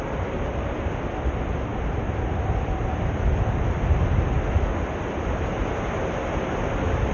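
Airflow buffeting the microphone of a camera carried by a paraglider in flight: steady low wind noise with no break.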